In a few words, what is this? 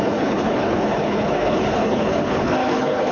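freight train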